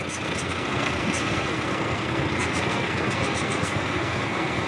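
Mahindra Arjun 605 DI tractor's turbocharged four-cylinder diesel engine running steadily while the tractor drives slowly, heard from the driver's seat.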